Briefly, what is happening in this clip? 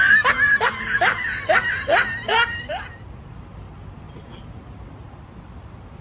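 A woman's surprised cry.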